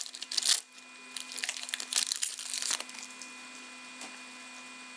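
Foil trading-card pack being torn open and its wrapper crinkled, in several bursts of rustling over the first three seconds. After that only a faint steady hum remains.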